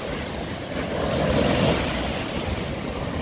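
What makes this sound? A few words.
ocean waves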